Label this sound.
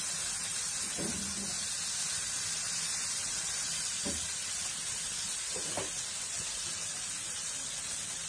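frying sauce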